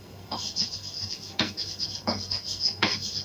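Chalk writing on a blackboard, faint: a steady scratching with short taps and strokes as letters are formed.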